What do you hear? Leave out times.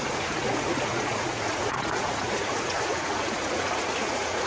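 Shallow rocky stream running steadily, with a few short splashes scattered through it as someone wades and reaches into the water among the stones.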